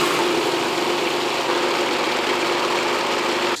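Food processor motor running steadily, blending pesto while oil is added, then cutting off shortly before the end.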